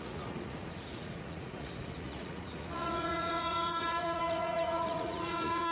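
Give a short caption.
Indian Railways WAP-5 electric locomotive approaching and sounding its horn.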